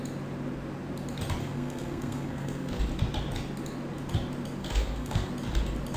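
Computer keyboard keys and mouse buttons clicking at irregular intervals as shortcuts are pressed and vertices selected, starting about a second in, over a steady low hum.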